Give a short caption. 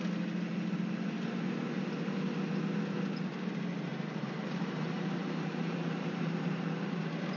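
1956 Chrysler Windsor's 354 Hemi V8 running under way, heard inside the cabin together with road noise.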